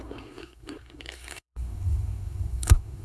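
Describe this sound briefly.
A person chewing and crunching food close to the microphone: irregular crisp crunches and mouth sounds, with the low background changing abruptly a few times between clips.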